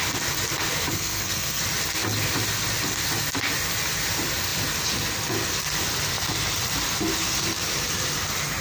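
Sliced onions, green chillies and dried red chillies sizzling in hot oil in a nonstick frying pan, stirred with a wooden spatula. There is a steady sizzle with scattered sharp pops and spatula knocks, the loudest about a third of the way in.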